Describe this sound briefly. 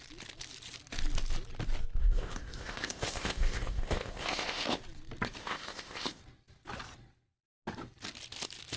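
Foil-wrapped trading-card packs crinkling and rustling in irregular bursts as they are handled and pulled from an opened cardboard hobby box.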